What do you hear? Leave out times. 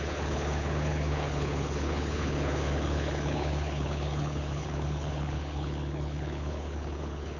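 Preet tractor's diesel engine running hard and steady under a heavy pulling load, its tyres churning through soft dug soil.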